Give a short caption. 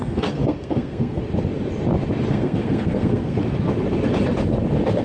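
Express train running at speed, heard from its own coach: a steady rumble with irregular clacks of the wheels over rail joints.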